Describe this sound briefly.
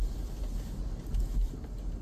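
Low rumble of a car driving along a road, the tyre and engine noise heard from inside the car.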